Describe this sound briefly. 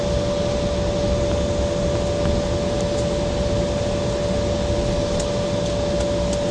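Cabin noise of an Embraer 170 taxiing at idle power: a steady rush with a low rumble and a constant whine.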